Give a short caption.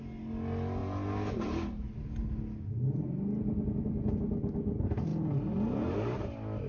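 Shelby GT500's supercharged 5.2-litre V8 accelerating hard. Its revs climb and drop back sharply again and again as it pulls up through the gears.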